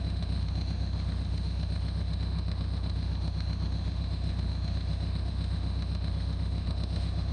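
Lake Buccaneer amphibian's pusher piston engine running steadily as the seaplane taxis on the water, with water rushing and spraying along the hull.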